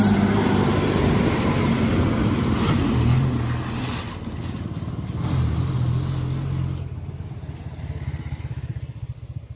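Ashok Leyland Comet bus's diesel engine running as the bus drives past and pulls away, loud at first, then dipping and rising again about halfway through. The engine sound fades out over the last few seconds.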